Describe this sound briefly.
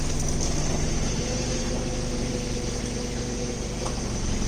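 A car engine idling steadily close by.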